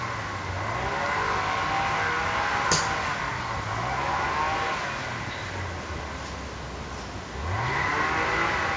Lough gur, Co. Limerick, Ireland - Wedge tomb
This type of tomb is from the late Neolithic to Early Bronze Age, 2500 - 2000 BCE. Today, there was an awful lot of noise from a strimmer in the nearby garden. You can hear the crows protest against the motor noise.